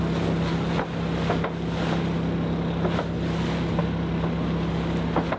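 A steady, low machine hum with a single held pitch, with scattered light taps and rustles as nylon spinnaker cloth is handled.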